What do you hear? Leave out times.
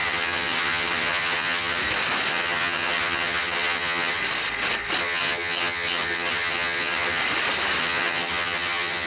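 Corded power tool grinding the edge of a steel blade held in a vise, sharpening it: a steady, harsh grinding hiss.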